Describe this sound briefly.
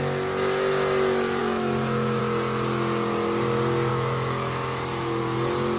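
Truck engines held at high revs under load, straining in a tug-of-war pull.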